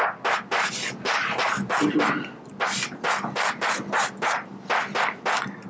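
Chalk writing on a blackboard: a quick run of short scratchy strokes, several a second, as symbols are written out.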